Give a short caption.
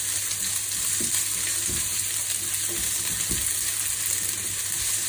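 Chopped onions with chana dal, mustard seeds, ginger and green chilli sizzling in a mix of oil and ghee in a frying pan, stirred with a spatula: a steady hiss with soft, irregular scrapes of the spatula. The onions are being softened until translucent, without colour.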